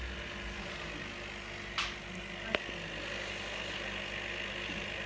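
Desk reef aquarium's pump humming steadily, with water running through the rear filter chamber. A single sharp click comes about two and a half seconds in.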